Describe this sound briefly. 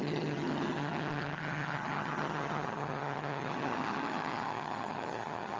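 Road traffic on a wet two-lane highway.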